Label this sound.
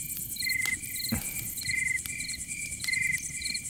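cricket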